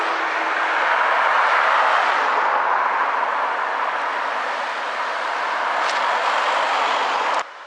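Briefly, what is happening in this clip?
Road traffic passing on a busy road: cars, a van and a motorcycle going by in turn, the noise swelling and easing as each one passes.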